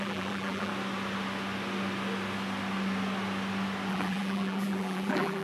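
Steady low electrical hum with an even rushing noise, like a small motor running. A single sharp click comes about five seconds in, where the hum stops, and the rushing noise then fades.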